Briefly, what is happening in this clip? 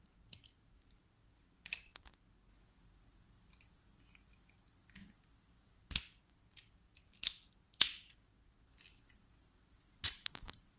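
Miniature metal toy pistol being handled, its parts worked by hand: sharp metallic clicks and snaps at irregular intervals.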